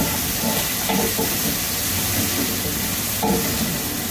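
Bacon sizzling in a frying pan that has just been taken off the heat, a steady hiss with a few short crackles. The sizzle means the pan is still too hot to take the egg mixture, which would scramble.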